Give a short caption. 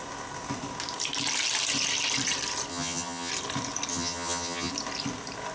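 Milk being poured in a steady stream from a stainless steel saucepan into a plastic bowl.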